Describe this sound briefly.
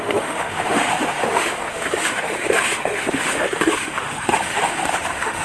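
Irregular splashing and sloshing of legs wading through shallow, muddy water.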